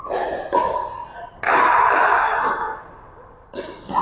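Pickleball paddles striking the plastic ball: about five sharp pocks, each ringing and echoing in a gymnasium, the loudest about one and a half seconds in.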